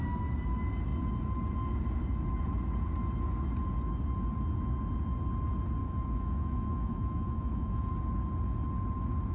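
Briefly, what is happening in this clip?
Boeing 737 MAX 9's CFM LEAP-1B turbofan, heard from inside the cabin, spooling up to takeoff thrust.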